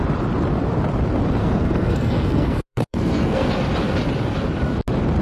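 Loud wind buffeting the camcorder microphone, a steady low rumble that drowns out everything else. The sound cuts out twice, very briefly, about two and a half seconds in.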